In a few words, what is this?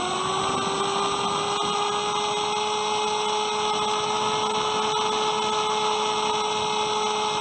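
RC plane motor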